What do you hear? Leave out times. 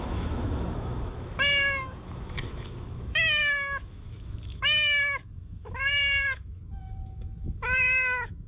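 Domestic cat meowing repeatedly.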